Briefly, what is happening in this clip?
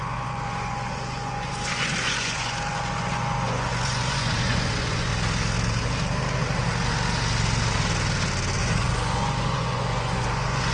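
Grillo Climber 10 four-wheel-drive ride-on mower's 27 hp petrol engine running steadily, with a constant high whine over the engine note.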